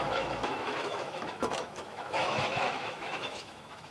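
A vehicle engine running, with a single sharp knock about one and a half seconds in, fading toward the end.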